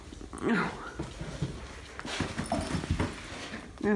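A cat's single short meow, falling in pitch, about a second in, followed by faint rustling and soft handling noises.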